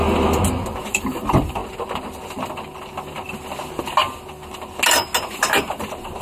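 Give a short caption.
Rally car's engine running at a standstill, heard inside the stripped cabin.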